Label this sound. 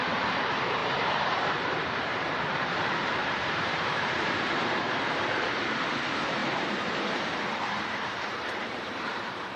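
jet airliner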